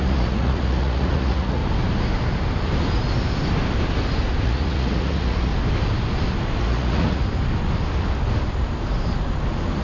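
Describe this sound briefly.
Steady low rumble of a car driving, picked up by a car-mounted action camera: road and tyre noise mixed with wind buffeting the microphone.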